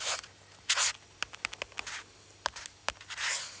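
Fingers working a phone's touchscreen: a few faint, sharp taps among soft rubbing swishes.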